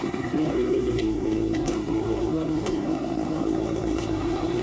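Sport motorcycle engine running steadily at low revs, an even low tone with a brief knock about half a second in.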